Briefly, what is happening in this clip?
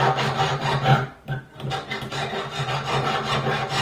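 Jeweler's saw cutting through a coil of metal wire with rapid back-and-forth strokes, the blade rasping through the coils against a wooden bench pin.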